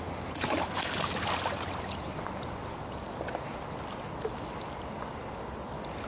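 Shallow lake water splashing as a wading angler steps into the margin and lowers a wet mesh fish sling into the water, with a burst of splashes about half a second in. Fainter sloshing and trickling follows.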